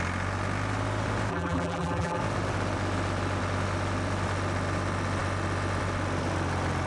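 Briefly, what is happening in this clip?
Ford 4000 tractor engine running at raised revs.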